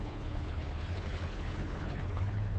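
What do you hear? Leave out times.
A car running along a road: a steady engine drone with the hiss of road and tyre noise, the engine's pitch drifting slightly up and down.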